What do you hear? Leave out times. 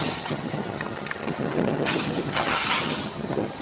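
JCB 418S wheel loader working a maize silage clamp with a buckrake: its engine running under load, swelling louder in surges as it pushes the chopped maize.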